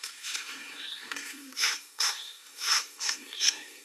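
Sidewalk chalk scraping on concrete paving stones as a tree is drawn, in a series of short strokes, the clearest about two seconds in and around three seconds.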